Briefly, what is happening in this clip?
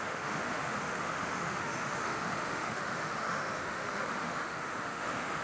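Waterfall: white water cascading over rocks in a steady, even rush.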